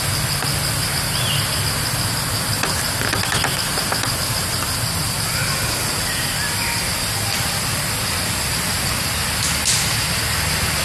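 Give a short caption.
Steady insect drone, a constant high-pitched buzz, over a low hum.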